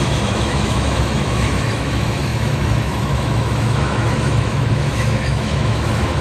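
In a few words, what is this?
freight train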